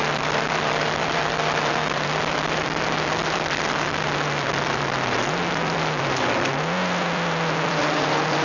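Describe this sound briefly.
Turbocharged engine of an open-cockpit track car running at speed, heard from the cockpit under heavy wind rush. The engine note holds steady.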